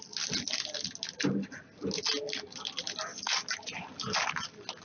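Foil wrapper of a trading-card pack crinkling and tearing as it is opened by hand: a run of irregular crackles, loudest about three and a half seconds in.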